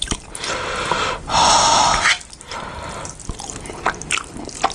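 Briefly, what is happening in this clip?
Close-miked eating sounds: wet chewing of thick, saucy instant noodles with many small mouth clicks, broken by several louder slurps.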